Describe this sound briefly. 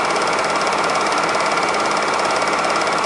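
Super 8 film projector running: a steady, rapid mechanical clatter from the film-advance mechanism with a constant hum underneath.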